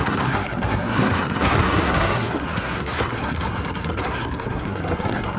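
Rough storm sea surging and breaking against a stone harbour wall, a dense steady rush of water that swells a little about one and a half seconds in, with wind rumbling on the microphone.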